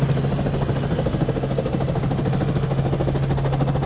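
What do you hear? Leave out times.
Robinson R44 helicopter running, its engine and rotor making a loud, steady low hum of constant pitch.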